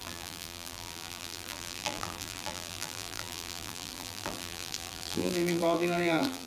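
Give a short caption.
Sliced red onions sizzling steadily in hot oil in a non-stick frying pan, stirred with a plastic slotted spatula, with small scraping ticks.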